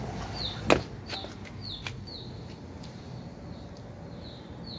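A small bird chirping over and over, a short high note falling in pitch about twice a second. A single sharp knock about a second in comes as a boot steps down from the truck cab.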